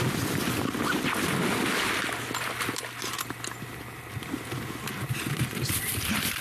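Rustling and a patter of footfalls on the shore bank, with many scattered sharp clicks and a low steady hum for about two seconds midway.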